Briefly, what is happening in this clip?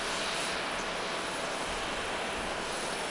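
Airbus A350 airliner jet engines running with a steady rushing noise and a high whine.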